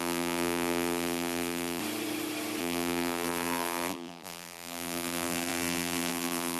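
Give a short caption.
Engine-driven pressure washer running steadily, with the hiss of the spray from the wand.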